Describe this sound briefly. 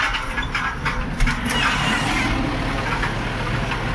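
New Holland TD110 tractor's diesel engine running steadily while pulling a cultivator across a worked field, heard from inside the cab.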